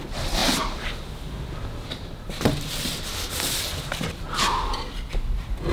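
Workshop handling noises: rags rubbing and a few scattered knocks as a motorcycle frame and engine are moved about by hand.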